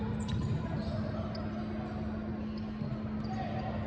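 Basketball game in a gym: the ball bouncing on the court floor in sharp separate impacts, the loudest about half a second in, over a steady low hum.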